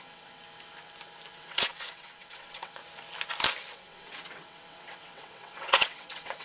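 Sealed trading-card packaging torn and crinkled open by hand, with faint crinkling throughout and three sharper rips a couple of seconds apart.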